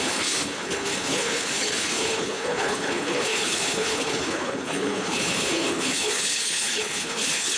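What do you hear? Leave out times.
Loaded coal hopper cars of a freight train rolling past close by: a steady rumble of steel wheels on the rails, with a high squeal from the wheels.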